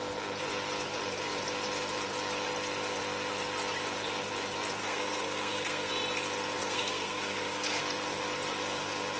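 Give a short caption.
Water from a koi tank's pump return splashing and churning steadily at the surface, with a steady pump hum underneath.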